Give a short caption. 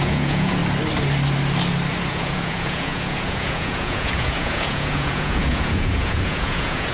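Steady rain falling on an umbrella overhead and on a wet street, a constant hiss of drops.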